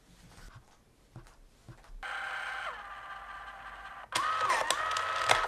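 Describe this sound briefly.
Clicks and taps of a glass jar being handled and buttons being pressed.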